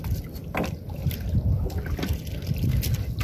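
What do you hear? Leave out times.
Low, uneven rumble of wind on the microphone and water around a small boat, with scattered light clicks and knocks.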